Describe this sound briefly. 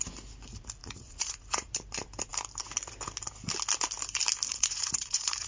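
Plastic KitKat bar wrappers crinkling as fingers squeeze, press and roll them, a dense run of small crackles and rustles.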